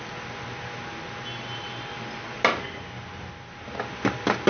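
Aluminium cake tin and glass plate clunking together as the tin is turned over onto the plate, about two and a half seconds in. Near the end come a small click and three quick knocks on the upturned tin, tapping it to release the cake.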